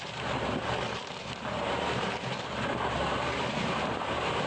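Tractor engine running under load to drive a PTO-powered stump grinder, whose cutter is chewing into a tree stump: a steady machine drone with a dense grinding noise and scattered cracks of wood breaking.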